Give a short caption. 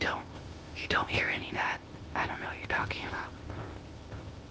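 A woman whispering close to the microphone, with a few sharp clicks between the words.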